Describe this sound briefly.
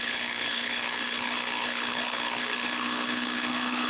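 DeWalt 3/8-inch cordless impact wrench hammering steadily at a constant rapid rate as it drives a half-inch lag bolt into wood.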